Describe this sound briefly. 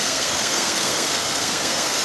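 Heavy rain falling steadily: a dense, even hiss with scattered sharp ticks of nearby drops.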